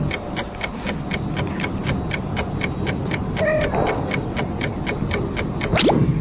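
Even, clock-like ticking at about four ticks a second. Near the end a loud whoosh sweeps down in pitch.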